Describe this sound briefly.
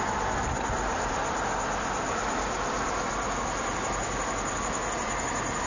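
Crickets singing continuously in a high, fast-pulsing trill that holds steady throughout.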